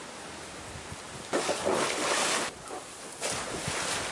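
Children splashing in a large backyard paddling pool, with two bursts of splashing, the first about one and a half seconds in and the second near the end.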